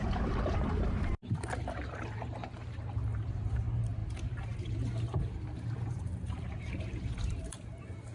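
Water trickling and lapping against the hull of a wooden gondola as it moves along a canal, over a steady low hum. There are a couple of short knocks, and a brief dropout about one and a half seconds in.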